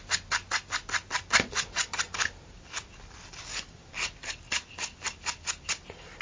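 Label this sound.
sandpaper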